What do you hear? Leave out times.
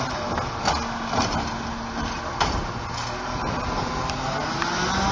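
CNG-powered Autocar ACX garbage truck with a Bridgeport Ranger automated side-loader arm dumping trash carts.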